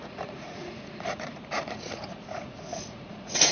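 The chunky molded zipper of a Smiggle hard-shell pencil case being pulled open in short, irregular tugs, with one louder sharp noise about three and a half seconds in.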